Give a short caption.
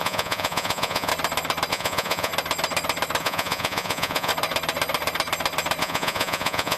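Hydraulic guardrail post driver hammering a steel post into the ground.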